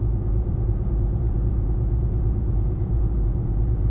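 Semi truck's diesel engine and road noise, a steady low rumble with a faint steady hum, heard from inside the cab while the truck drives slowly along a snow-covered street.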